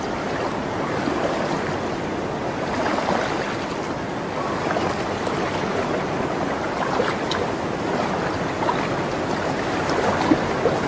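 Shallow stream water running and burbling, with a few small splashes.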